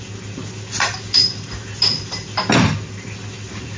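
Metal bottle opener levering the crown cap off a glass beer bottle: a few sharp metallic clicks and clinks over about two seconds, two of them with a brief high ring.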